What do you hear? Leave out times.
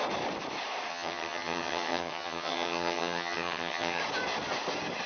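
Old-type passenger coach running on jointed rail, heard through an open window, with the wheels clicking over the rail joints.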